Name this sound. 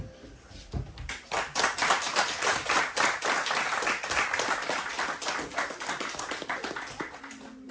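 applause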